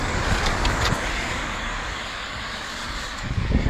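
A car going by on the road: a rushing tyre noise that fades away over about three seconds. Low bumps from the phone being handled come back near the end.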